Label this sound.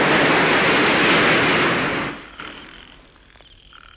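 frog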